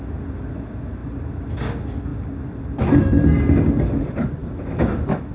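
Seibu 30000 series train standing at a station platform with a steady low hum; about two and a half seconds in, its passenger doors slide open with a loud rush, followed by a few sharp knocks.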